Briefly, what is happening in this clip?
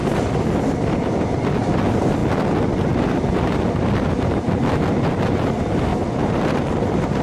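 A class 43 HST (InterCity 125) train running at speed, heard from an open coach window: a steady rush of wheels on the rails and moving air, broken by irregular clicks from the track.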